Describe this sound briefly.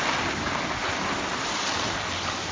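Skis and a snowboard sliding and scraping over packed snow, a steady hiss that swells and fades in surges with the turns, with wind buffeting the microphone.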